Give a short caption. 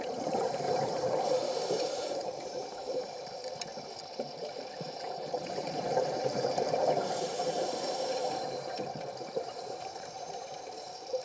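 Underwater sound of a scuba diver breathing through a regulator.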